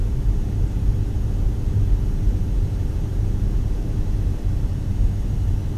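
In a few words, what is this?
rumble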